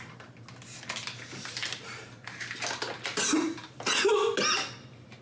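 A man coughing hard from the burn of extra-spicy instant ramen: faint breaths and small clicks at first, then a run of loud, voiced coughs starting a little past halfway.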